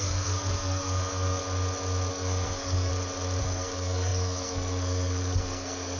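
A steady motor drone: a constant low hum with several unchanging whining tones above it, and a few faint low knocks.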